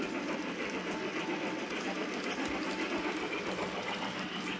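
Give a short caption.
Model Mikado steam locomotive and its train running along a shelf layout: a steady rumble of wheels on the track and motor, with fast light clicking.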